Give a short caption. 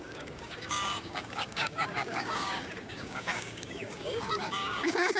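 Greylag geese honking.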